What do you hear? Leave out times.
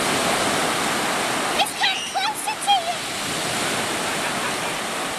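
Sea surf breaking and washing up the beach, a loud steady rush that swells with each wave.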